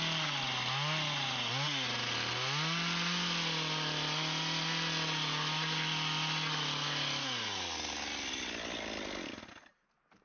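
Chainsaw running at high revs as its chain roughs up the end of a fir board, the revs dipping briefly twice early on. About seven and a half seconds in it drops back to idle, then cuts out near the end.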